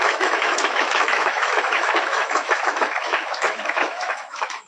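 Applause from a large seated audience of students: many hands clapping densely and steadily, thinning out and dying away near the end.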